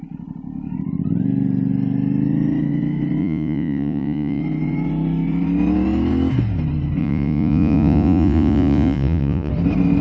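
CFMOTO 450SS's 450 cc parallel-twin engine accelerating under a riding motorcycle: quiet at first, then rising in pitch as it pulls, with the revs dropping at two upshifts about six and a half and nine and a half seconds in.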